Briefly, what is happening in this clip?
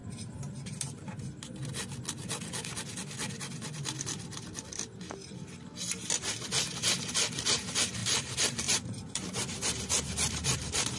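Cauliflower being grated by hand for a paratha filling.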